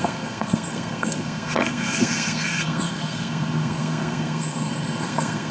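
A single sharp click about one and a half seconds in, the loudest sound, followed by about a second of rapid high chirps. Faint high chirps continue over quiet outdoor background.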